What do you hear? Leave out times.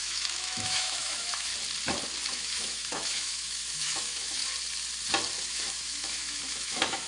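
Cooked rice being stir-fried in a wok with oil and browned garlic: a steady sizzle from the hot oil, with irregular scrapes and taps of two spatulas against the pan as the rice is turned and tossed.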